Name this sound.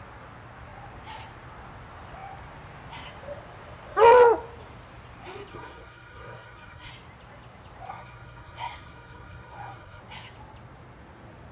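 dog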